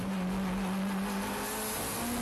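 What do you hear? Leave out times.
Turbocharged Honda K22 four-cylinder engine of a time-attack Honda NSX at full race pace.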